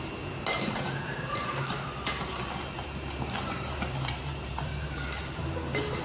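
Wire whisk stirring flour into a sticky egg-and-honey batter in a glass bowl, with scattered clicks and scrapes of the whisk against the glass.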